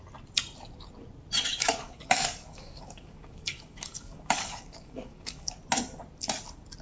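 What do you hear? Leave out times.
Close-up chewing of bamboo shoot curry, with a metal spoon clinking and scraping against a ceramic soup bowl in scattered clicks.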